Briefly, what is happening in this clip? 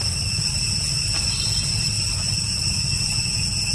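Steady insect chorus: several high, unbroken tones held constant, over a low steady rumble.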